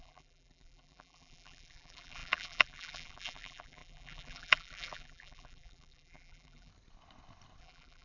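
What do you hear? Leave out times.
A trout thrashing in a landing net held in shallow water, splashing.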